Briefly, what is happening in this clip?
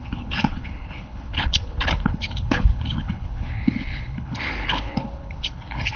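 Tennis rally on an outdoor hard court.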